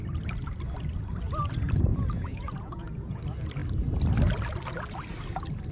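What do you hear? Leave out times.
Shallow seawater lapping and splashing right at the microphone.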